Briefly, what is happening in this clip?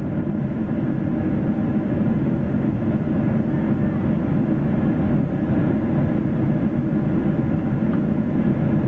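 Steady cabin noise of a Boeing 777-300ER in cruise: the low, even rumble of its GE90-115B engines and the airflow past the fuselage, heard inside the cabin.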